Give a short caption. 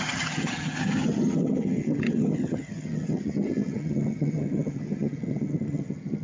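Electric motor and propeller of a small radio-controlled Extra 260 model plane whining at takeoff.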